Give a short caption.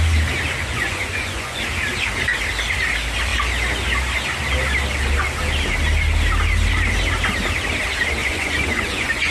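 A large flock of four-week-old broiler chickens calling continuously, a dense mass of short high peeps and chirps.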